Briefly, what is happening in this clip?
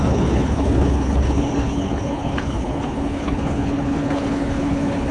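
Tram running on its rails, with a steady high-pitched wheel squeal over rumble and a low hum.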